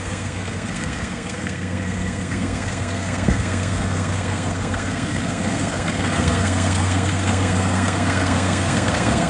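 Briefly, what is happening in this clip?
Kubota DC70 Plus combine harvester's 70 hp diesel engine running steadily under load as it works through standing rice.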